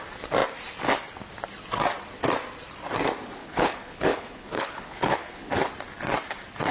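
Matcha shaved ice being crunched between the teeth, about two sharp crunches a second at an even pace.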